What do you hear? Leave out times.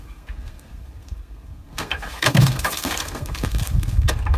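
Large icicles along a roof edge being knocked down with a long pole: ice cracking and shattering in several separate bursts.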